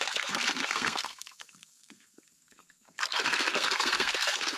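Water splashing and sloshing in two loud spells, the first over the opening second or so and the second starting about three seconds in, with a near-quiet gap of scattered small ticks between them.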